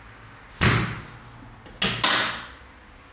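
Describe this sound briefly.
Chiropractic drop table's sections dropping under the chiropractor's thrusts on the lower back: seven loud clacks with short ringing tails, the third and fourth and the last two in quick pairs.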